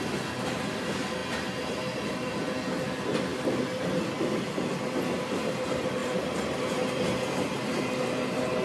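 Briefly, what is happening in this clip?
Freight cars of a passing train rolling by: tank cars, covered hoppers and coal gondolas. Their steel wheels clatter in a steady rhythm over the rail joints, with a thin steady squeal from the wheels.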